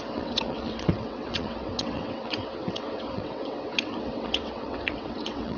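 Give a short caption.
Close-miked eating sounds.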